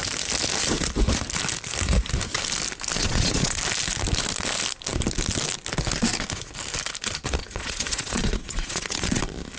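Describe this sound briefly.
Crumpled aluminium foil being crinkled and squeezed in the hands right up against a microphone.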